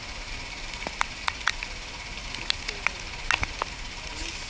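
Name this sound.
water drips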